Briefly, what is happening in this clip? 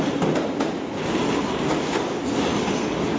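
London Underground D78 Stock train running past, its wheels clattering over the rail joints with a steady hum underneath.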